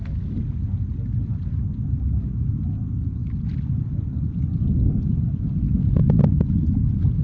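Steady low rumble of an Atlas V rocket's RD-180 first-stage engine as it climbs after liftoff, with a few brief clicks about six and a half seconds in.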